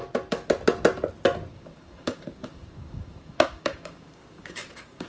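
Herbicide granules being tipped into a container: a quick run of sharp clicks and taps in the first second and a half, then scattered single taps, several with a short ring.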